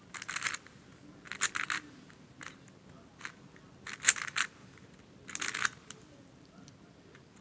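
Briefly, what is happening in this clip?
A 3x3 puzzle cube being turned by hand: short clusters of plastic clicking and clacking as its layers turn, with brief pauses between the clusters.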